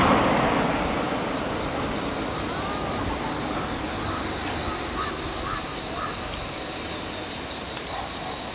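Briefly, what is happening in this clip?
Road traffic passing.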